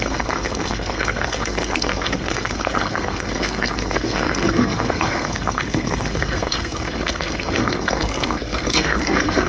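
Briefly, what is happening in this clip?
Chicken curry bubbling at a simmer in a nonstick pan on a gas stove, stirred with a spatula, which knocks against the pan in a few sharp clicks.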